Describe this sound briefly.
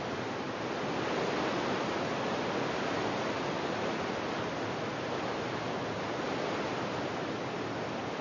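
Wind blowing.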